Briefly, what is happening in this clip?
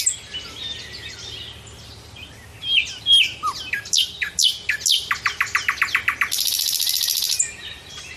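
Songbirds chirping and calling, with quick down-slurred notes and rapid trills.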